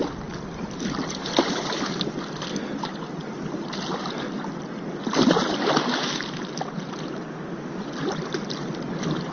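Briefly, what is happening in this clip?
Gusty wind blowing across the microphone over a steady hiss.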